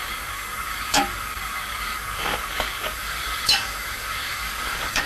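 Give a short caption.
Inspection hammers tapping a steam locomotive's wheels and running gear.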